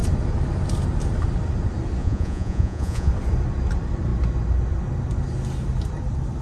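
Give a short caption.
AVW tunnel car wash machinery running: a steady low rumble with short bursts of hiss now and then.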